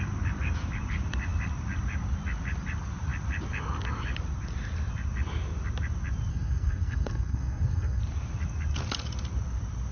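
Ducks quacking in a quick run of short calls, which die away about five and a half seconds in; a sharp click near the end.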